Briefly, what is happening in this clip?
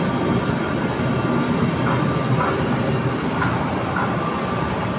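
Steady rumbling roar of a big aluminium pot of sugar syrup at a hard rolling boil over its fire, with rasgullas cooking in it, and a few light ladle clinks.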